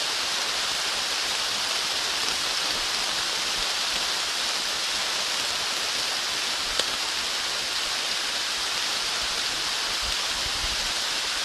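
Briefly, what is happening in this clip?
Steady rain falling on the foliage of a leafy woodland.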